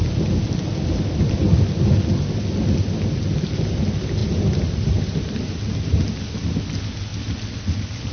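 Thunderstorm: low rolling thunder rumbling over light rain. The rumble swells about two seconds in and then eases slowly, with faint scattered raindrop patter throughout.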